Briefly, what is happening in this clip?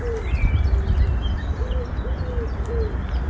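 Small birds chirping and calling on and off over a steady low rumble.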